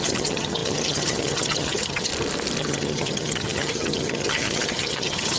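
Hot oil sizzling and crackling steadily around a Thai-style omelette deep-frying in a wok, with a single low knock about three and a half seconds in.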